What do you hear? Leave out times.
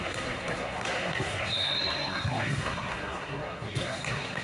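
Indoor volleyball game: ball strikes and bounces, sneakers on the court and players' voices calling out, repeated throughout.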